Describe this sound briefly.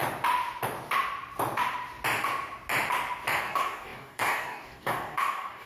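Table tennis rally.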